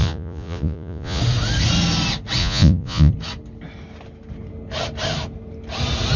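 Cordless drill driving screws into an RV skylight's inner trim ring in the ceiling. It runs in several short spurts, the longest about one and a half seconds in and another near the end, with a couple of sharp knocks between them.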